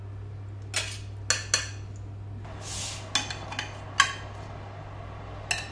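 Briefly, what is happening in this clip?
Dishes and cutlery clinking.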